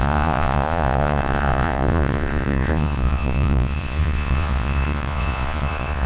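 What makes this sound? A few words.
turn signal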